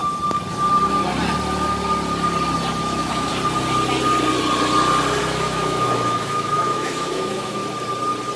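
Steady high-pitched whistle of a kue putu seller's steam cart, while a motorcycle engine runs close by from about a second in until near the end, its hum swelling and fading.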